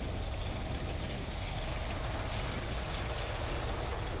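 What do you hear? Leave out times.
David Brown 770 Selectamatic's 2.4-litre three-cylinder diesel engine running steadily under load, pulling a two-furrow mounted plough.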